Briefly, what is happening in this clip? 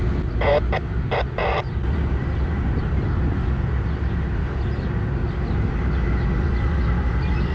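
Diesel locomotives running light, their engines making a steady low rumble as they roll across the bridge.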